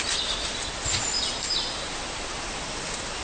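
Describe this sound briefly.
Glass grinder's motor humming steadily.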